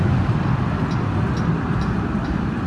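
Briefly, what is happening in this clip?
Historic tramcar and trailer pulling away along the track, a low rumble that eases a little as it moves off.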